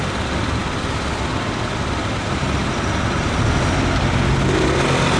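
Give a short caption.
A road vehicle passing on the street.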